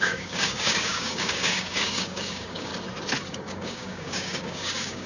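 Paper napkins rustling and crinkling in irregular short bursts as a food spill is wiped up, over a steady low hum.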